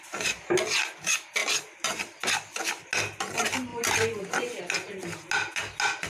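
A spoon stirring and scraping semolina around a metal kadai as it roasts in ghee, in quick repeated strokes about two to three a second.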